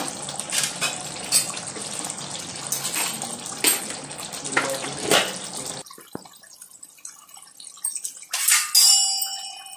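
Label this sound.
cooking curry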